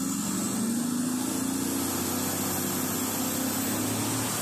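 Turbocharged diesel truck engine held at raised revs, its turbocharger giving a high-pitched whine that climbs slowly and begins to fall near the end as the revs come down.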